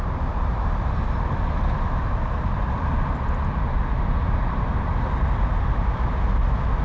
Brussels Heysel, Place de Belgique, under the flag